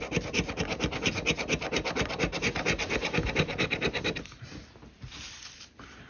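A large metal coin scratching the coating off a paper scratch-off lottery ticket in rapid back-and-forth strokes. The scratching stops about four and a half seconds in.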